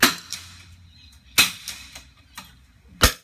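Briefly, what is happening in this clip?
.22LR rimfire rifle shots.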